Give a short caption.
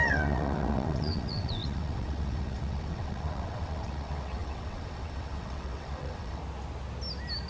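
Male Gambel's quail calling.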